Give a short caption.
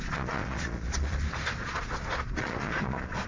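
Irregular clicks, taps and scraping as a metal ceiling panel on a drywall panel lift is shifted and adjusted by hand.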